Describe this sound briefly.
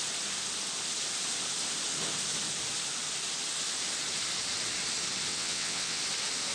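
Heavy rain pouring down steadily, a dense, unbroken hiss of rain on wet paving and standing water.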